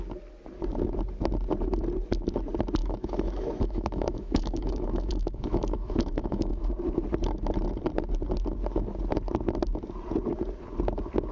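Mountain bike rolling down rocky singletrack: tyres crunching over gravel and stones, with frequent sharp rattles and knocks from the bike, under wind noise on the camera microphone.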